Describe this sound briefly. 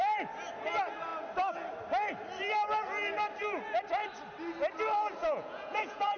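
Coaches and teammates shouting from the sidelines: many short, loud calls overlapping one another.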